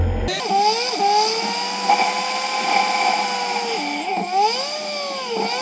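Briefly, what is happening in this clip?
Low rumble of road and wind noise.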